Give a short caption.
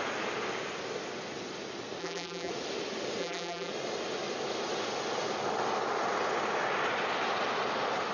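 Ocean surf: waves breaking and rushing onto the shore.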